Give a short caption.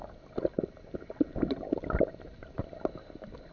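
Underwater sound picked up by a submerged camera: muffled water wash with irregular gurgles and sharp knocks and clicks, some of them loud, as swimmers move through the water around it.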